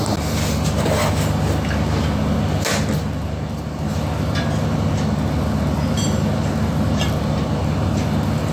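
Steady low hum of shipboard machinery, with one sharp knock a little over two and a half seconds in.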